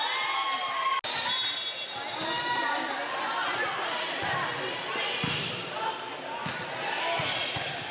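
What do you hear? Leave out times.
A volleyball being served and struck during rallies in a large gym, the hits echoing around the hall. Players and spectators call out and chatter throughout.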